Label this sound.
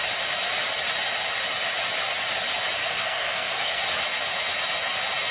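hair dryer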